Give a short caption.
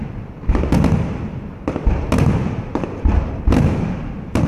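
Aerial firework shells bursting in quick succession: sharp bangs, often several close together, each trailing off in an echoing rumble.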